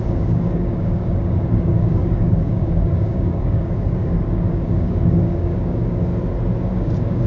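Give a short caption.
Maruti Suzuki Baleno heard from inside the cabin while driving: a steady engine drone and road rumble.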